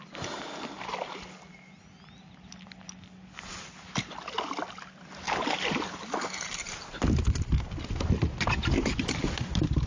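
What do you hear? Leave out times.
Water splashing and sloshing as a bass strikes a lure beside the boat and is fought in, in irregular bursts.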